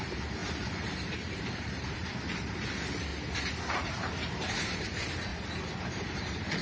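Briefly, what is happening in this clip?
Loaded coal wagons of a goods train rolling steadily past close by: a continuous rumble of steel wheels on rail, with the clickety-clack of wheels over rail joints and occasional sharper clanks.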